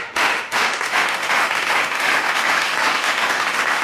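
Applause that settles into a steady clatter. In the first second it is cut by a few sharp strokes, about two and a half a second.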